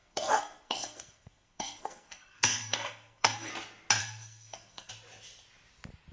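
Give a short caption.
Metal spoon scraping around the inside of a metal cooking pan, scooping sautéed brinjal and tomato out, in about a dozen quick strokes.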